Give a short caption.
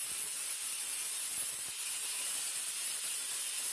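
Angle grinder running with a paint-stripping disc pressed against metal pipes, grinding off the old paint with a steady high whine over the rasping.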